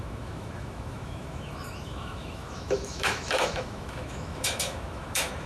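Wire dog crate rattling and clinking as a small puppy steps into it: a few sharp metallic clatters in two clusters, starting about two and a half seconds in.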